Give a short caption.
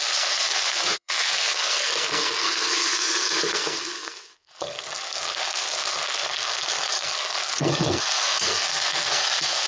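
Pork and green vegetable stalks sizzling in a hot wok, with a steel spoon stirring and scraping against the pan in scattered clicks and knocks.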